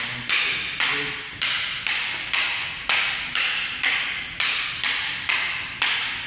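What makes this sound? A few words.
fighting sticks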